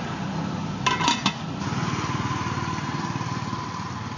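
A small engine running steadily, with a brief clatter about a second in.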